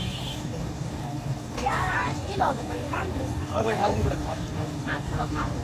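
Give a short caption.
Voices talking and chattering over a steady low hum and rumble of background noise.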